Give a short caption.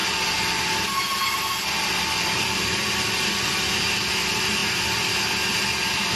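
Sawmill saw and its electric drive motor running steadily, a constant loud hum and whine with no break.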